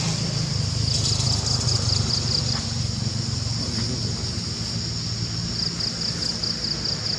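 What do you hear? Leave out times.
Steady insect chorus, a high pulsing chirr, over a low steady rumble.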